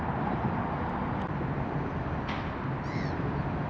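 Steady low outdoor background rumble, with a couple of short, high bird chirps in the second half.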